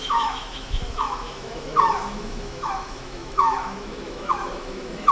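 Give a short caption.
An animal call repeated at a steady pace.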